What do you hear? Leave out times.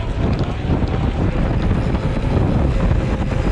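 Wind buffeting the microphone: a constant, low, rushing rumble.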